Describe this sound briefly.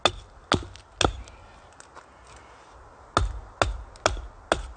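Hatchet chopping into a thin standing sapling near its base.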